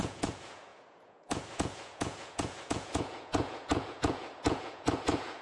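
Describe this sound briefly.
Rapid fire from a .223 AR-style rifle emptying a 30-round magazine: a single shot.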